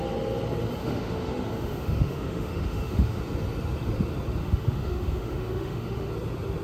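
Electric commuter train pulling out of the platform and moving away: its rising motor whine fades early on into a steady rolling rumble, with a few sharp knocks over the rails.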